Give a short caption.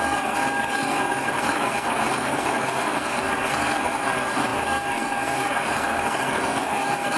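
A boring mill's spindle turning a milling cutter that takes a continuous cut across the face of a metal milling vise. It is a steady machining noise with a constant high whine that does not change.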